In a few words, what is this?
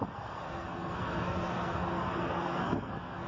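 car engine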